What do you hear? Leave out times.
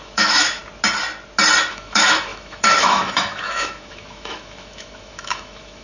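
Metal cutlery clinking and scraping against an enamel bowl while eating salad.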